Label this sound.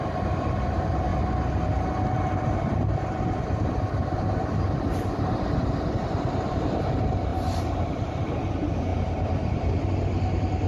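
diesel locomotive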